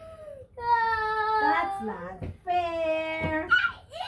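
A young girl's high voice holding two long, drawn-out notes, the second pitched lower than the first.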